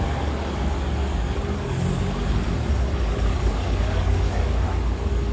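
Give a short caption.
Road traffic on a city street: passing vehicles make a steady low rumble of engines and tyres.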